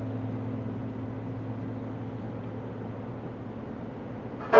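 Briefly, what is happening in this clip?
A tower bell tolling slowly. The ring of the previous stroke fades over a steady deep hum.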